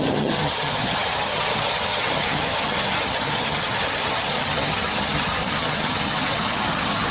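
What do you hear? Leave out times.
Grain augers moving soybeans: a steady rushing rattle of beans pouring through the small augers into the 8-inch auger's hopper. The electric auger motor and the Minneapolis-Moline M602 tractor driving the 8-inch auger run underneath.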